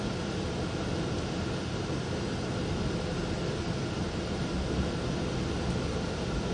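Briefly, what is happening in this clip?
Cabin noise inside a moving GYSEV Ventus electric train: a steady rumble of wheels on rails with a faint hum.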